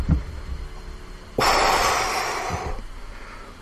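A person sighs: one long breathy exhale, about a second and a half, starting near the middle. A short low thump comes just before the end.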